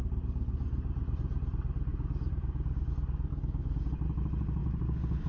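Harley-Davidson Forty-Eight's 1200 cc V-twin running through Screaming Eagle slip-on mufflers as the bike rolls at low speed. It makes a deep, steady pulsing exhaust beat.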